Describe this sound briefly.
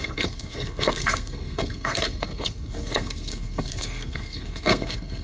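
Irregular sharp knocks and clicks from hand-tool work on wood and bamboo.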